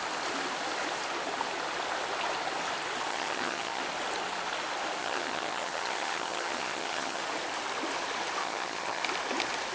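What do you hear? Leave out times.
Shallow stream flowing steadily over stones and debris, an even rushing of water.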